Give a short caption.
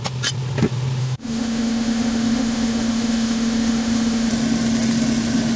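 Stir-fry crackling and popping in a covered stainless wok over a steady low hum.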